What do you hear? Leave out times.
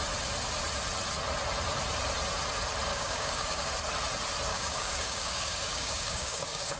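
A firework spraying a column of sparks.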